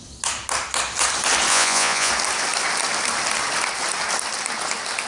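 Audience applauding: a few scattered claps about half a second in, quickly building into steady, dense applause.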